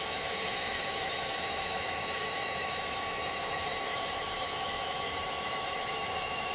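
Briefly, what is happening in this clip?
Handheld hair dryer running steadily, a rush of blown air with a constant thin whine from its motor.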